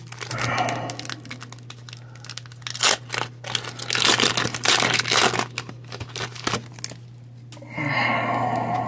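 Foil Pokémon booster pack being crinkled and torn open by hand: irregular crackling and ripping, with a sharp loud tear about two and a half seconds in and a busy run of crinkling over the next few seconds.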